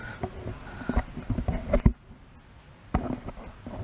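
A few low knocks and bumps from gear and the camera being handled, the loudest just after two seconds in and another a little after three seconds.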